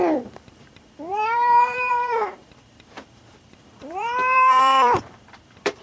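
A queen cat in labor with her first litter yowling: a short falling cry, then two long drawn-out yowls, each held about a second and a half.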